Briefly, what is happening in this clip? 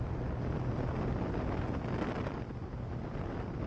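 Kawasaki ZX-14R's inline-four engine running under way.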